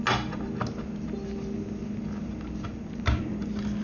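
Top frame of a custom mechanical keyboard being fitted onto its case by hand, with two sharp clicks as it seats, one just after the start and one near the end.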